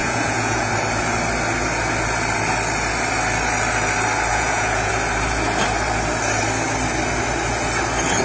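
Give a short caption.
Diesel engines of two hydraulic crawler excavators, one a Komatsu, running steadily under load as they dig soil, with a few short knocks.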